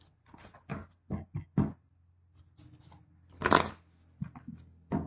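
A deck of tarot cards being handled and shuffled by hand: a run of short card taps and slaps, then one louder, longer rasp of cards sliding together about three seconds in.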